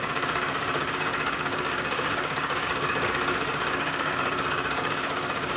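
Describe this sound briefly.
Milling machine end mill cutting into a round metal handwheel, a steady mechanical running sound of the spindle and the cut.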